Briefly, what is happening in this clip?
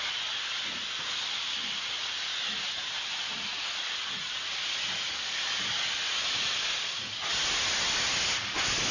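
Southern Pacific 4449, a GS-4 4-8-4 steam locomotive, venting steam in a loud, steady hiss.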